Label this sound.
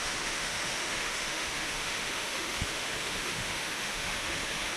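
stream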